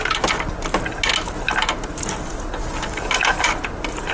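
Spatula stirring frozen corn kernels in a stainless steel stockpot: faint, irregular clicks and scrapes of the kernels and utensil against the pot.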